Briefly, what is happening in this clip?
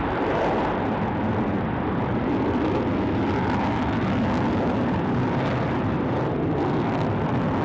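Jet engine noise from a formation of F-16 Fighting Falcon fighters breaking away in a tactical break.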